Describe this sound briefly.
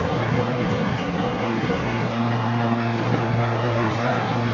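Steady machine hum with a rushing noise, like a large running fan or motor, even throughout.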